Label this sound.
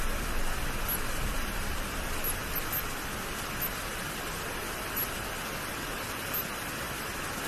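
room noise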